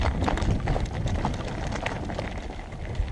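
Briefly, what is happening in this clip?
Wind buffeting a helmet-mounted camera while a downhill mountain bike's tyres crunch and clatter over a gravel track, with rapid small knocks and rattles from the bike.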